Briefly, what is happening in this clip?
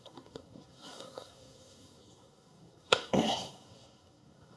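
Soft crinkling and faint clicks of a thin plastic headlight film being handled and pressed by hand.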